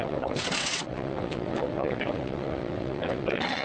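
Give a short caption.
Short bursts of welding-arc crackle, tack welds on a steel bracket, three of them.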